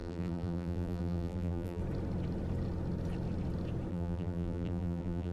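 Steady low hum of a parked car's engine idling, heard from inside the cabin, with faint small clicks of chewing over it.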